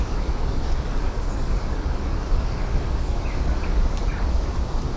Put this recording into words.
Tånga forest, Vårgårda. Recorded with Tascam DR-100 mk3 and primo EM-172 stereo pair.